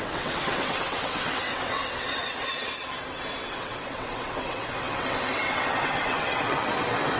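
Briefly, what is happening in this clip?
Freight train rolling past: steady wheel-on-rail noise with clickety-clack over the rail joints and a faint high wheel squeal.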